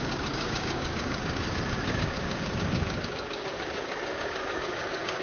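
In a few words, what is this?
truck engine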